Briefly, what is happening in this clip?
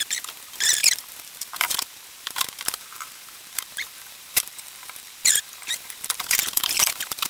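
Paintbrush strokes scratching over the metal of a homemade log jack as it is painted.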